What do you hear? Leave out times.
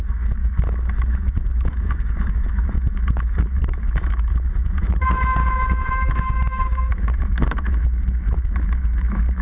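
Low rumble and rattling knocks from a seatpost-mounted camera on a mountain bike riding a rough dirt trail.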